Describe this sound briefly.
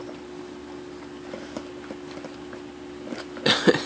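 A large dog chewing and licking at a clear plastic bottle to get the peanut butter out, the plastic crackling under its teeth and paws.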